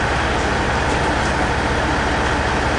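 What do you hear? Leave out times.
JR KiHa 110-series diesel railcar pulling into the station past the platform: a steady, unbroken drone of its engine and wheels on the snow-covered track.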